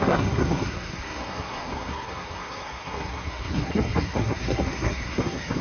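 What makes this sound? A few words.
wind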